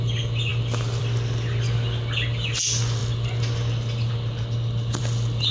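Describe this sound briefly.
Hands squeezing and handling soft foam squishy toys.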